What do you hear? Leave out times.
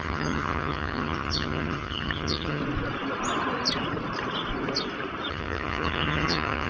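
Steady hiss of heavy rain with low gusts of wind on the microphone.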